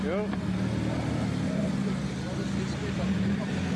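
Mercedes-Benz SLK's engine running at low, steady revs as the car pulls away slowly, a steady low drone. People's voices sound over it, with a brief rising call about a third of a second in.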